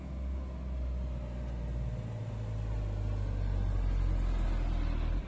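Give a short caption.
Diesel truck engines labouring up a steep hill, a heavy low engine note whose pitch rises and falls.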